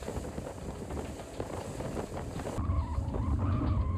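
Strong wind buffeting the microphone aboard a sailboat under way in rough water, with water rushing past the hull. About three seconds in, the sound changes abruptly to a deeper, heavier wind rumble.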